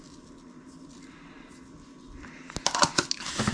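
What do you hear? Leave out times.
Plastic containers and lids handled on a countertop.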